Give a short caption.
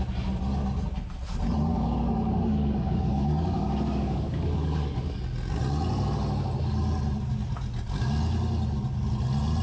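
Rock-crawling buggy engine revving up and down in repeated bursts as it works over boulders.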